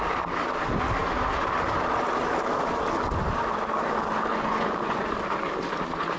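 Steady rush of wind on the microphone mixed with the running noise of a fat-tire electric bike with a 750 W motor climbing a steep gravel trail, its 4-inch tyres rolling over dirt and small stones.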